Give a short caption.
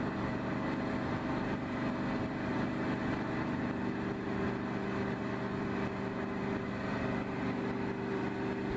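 Boat engine running steadily under way, driving an aluminum river boat upstream.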